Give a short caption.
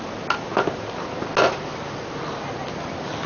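Scattered small plastic clicks and taps as a toddler handles a toy flip phone while sitting in a plastic storage bin.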